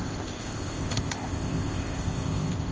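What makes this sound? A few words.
car button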